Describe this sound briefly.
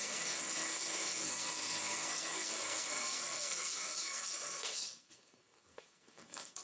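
Royal 606 upright vacuum cleaner running steadily with its nozzle tilted off the rug, a motor hum under a strong high rush of air, its motor oiler freshly given a few drops.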